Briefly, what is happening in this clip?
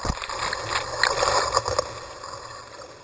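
Whitewater rapids rushing and splashing around a kayak, heard close up from a camera on the bow deck. The water noise swells and eases in waves, with sharp knocks of water and paddle strokes now and then.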